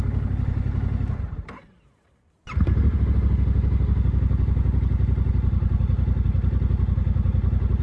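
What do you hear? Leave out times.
Yamaha Ténéré 700's parallel-twin engine through an Akrapovič exhaust, running at low, fairly steady revs with scattered clicks and clatter.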